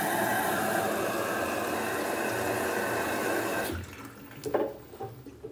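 LG 6 Motion direct-drive front-loading washing machine taking in water at the start of the wash. The inlet valve opens suddenly with a steady rush of water for about four seconds, then shuts off, followed by a few splashes and light knocks from the wet load in the drum.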